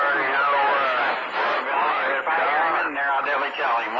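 A voice transmission coming in over a CB radio receiver on channel 28 by long-distance skip. The talk is too unclear to make out words, and the sound is cut off above about 4 kHz.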